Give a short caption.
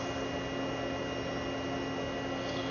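Steady electrical hum holding several fixed tones, with a few faint, brief handling rustles as a dial test indicator is set against a ground steel part.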